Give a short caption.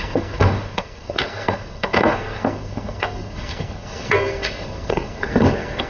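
Screwdriver prying at the aluminium oil pan plate under a Porsche 911 Carrera 4's engine, working it loose from its silicone sealant. The blade slips and catches, making irregular sharp clicks and knocks, about nine of them, spaced unevenly.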